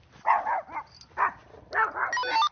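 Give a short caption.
A dog barking in a run of about six or seven short barks at uneven intervals.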